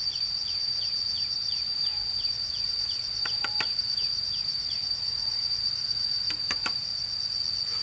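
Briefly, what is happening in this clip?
Steady, high-pitched drone of insects singing.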